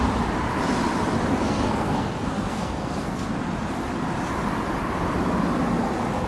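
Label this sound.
traffic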